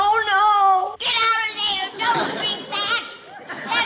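Wordless human voices: a single wavering vocal cry for about the first second, then a babble of several voices overlapping.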